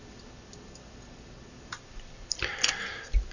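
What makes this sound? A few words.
wire cutters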